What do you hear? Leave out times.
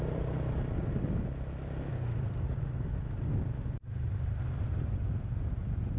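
Motorcycle engine running steadily while riding along a road.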